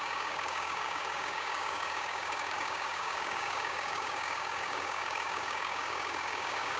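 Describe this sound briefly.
Cummins 12-valve inline-six diesel running with a rough, missing idle, which the owner suspects may come from an air leak in the fuel supply. It is loud and steady for most of the time.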